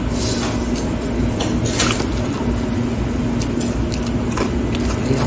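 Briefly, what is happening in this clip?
Steady background hum and low rumble of a fast-food dining room, with a few short clicks and rustles now and then.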